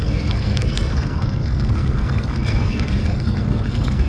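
Sea water sloshing and lapping against breakwater rocks, over a steady low rumble of wind on the microphone.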